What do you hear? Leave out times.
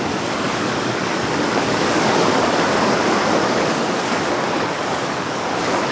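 Ocean surf.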